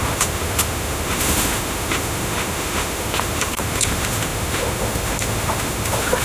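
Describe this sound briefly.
Chickens clucking faintly, with scattered short sharp clicks.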